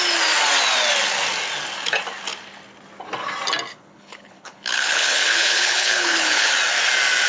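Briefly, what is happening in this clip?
Power sanding a spinning mimosa bowl on a lathe: a handheld rotary sander's disc rubbing against the turning wood, its motor pitch wavering as the pressure changes.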